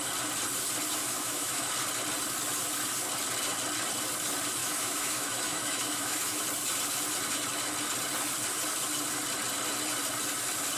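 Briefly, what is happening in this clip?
Drill press running a 220-grit sanding mop while a wooden coaster is pressed against it for final sanding: a loud, steady whir with a constant motor hum.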